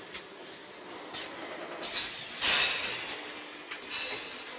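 Automatic milk powder can filling and seaming line running: a steady mechanical clatter with sharp metallic clicks and repeated bursts of hissing, the loudest just past the middle.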